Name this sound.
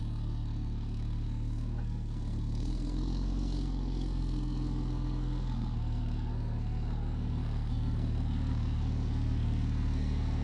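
truck engine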